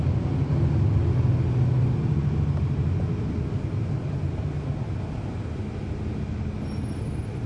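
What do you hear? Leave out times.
2012 NABI 40-SFW transit bus with a Cummins ISL9 diesel engine, running steadily as the bus drives.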